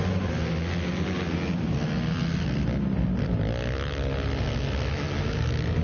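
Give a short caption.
Racing quad (ATV) engines running hard together, their pitch rising and falling as the riders work the throttle through the turn.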